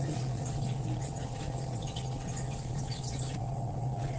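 Water being poured into a large aluminium cooking pot, a steady splashing that dies away near the end, over a low steady hum.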